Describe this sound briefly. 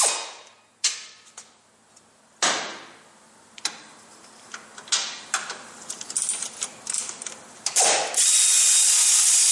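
Handheld power tool running in three bursts.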